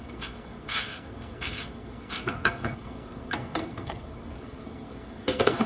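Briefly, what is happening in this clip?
A silicone spatula scraping and tapping in a stainless steel saucepan, a string of short scrapes and knocks.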